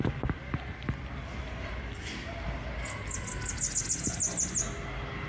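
A very high-pitched rapid trill of about a dozen quick falling notes, from a small animal, starting about two and a half seconds in and lasting under two seconds. A few low knocks come near the start, over a steady low rumble.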